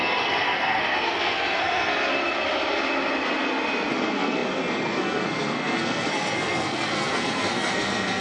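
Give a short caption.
Jet airliner's turbofan engines at takeoff power.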